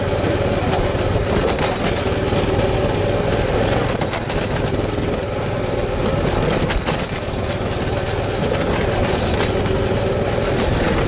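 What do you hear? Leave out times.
Baja 200cc motorbike's single-cylinder four-stroke engine running at a fairly steady pace while riding over rough grass, with the bike knocking and rattling over the bumps.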